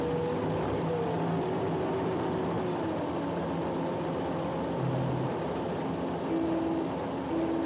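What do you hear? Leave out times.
Public-transit vehicle's motor whine over a steady rumble of the moving vehicle.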